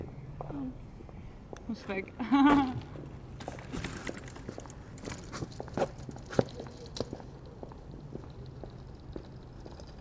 Berlin: Vermessungspunkt Friedel- / Pflügerstraße - Klangvermessung Kreuzkölln ::: 12.10.2011 ::: 02:38
Berlin, Germany, 12 October 2011